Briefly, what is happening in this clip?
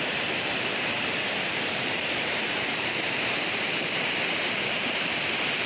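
Fast, muddy rain-fed flash flood rushing down a volcanic river channel: a steady, unbroken rush of turbulent water.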